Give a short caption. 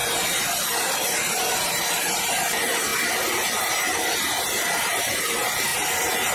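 Horizontal band sawmill running with a steady, even hiss of the band blade and machinery.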